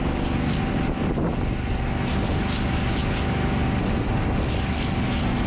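Fire truck's engine and pump running steadily, with a thin steady whine, while a water stream sprays onto burning grass; wind rushes over the microphone.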